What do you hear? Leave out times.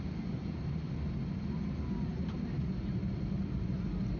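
Airbus A320 cabin noise while taxiing: a steady low rumble from the engines at low power and the airframe rolling, with a thin steady high whine above it.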